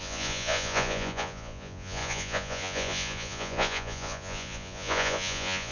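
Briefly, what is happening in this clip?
Sand and stones being scraped, shovelled and tipped into metal wheelbarrows by hand: an irregular run of gritty scrapes and clatters as sieved sand is loaded and leftover stones are cleared aside.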